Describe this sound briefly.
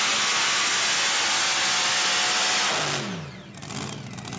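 Mini rod pulling tractor's engine at full throttle under the load of the sled, its pitch climbing steadily.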